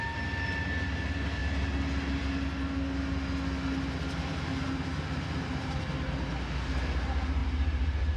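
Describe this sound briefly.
Slow-moving BNSF freight train on a curve.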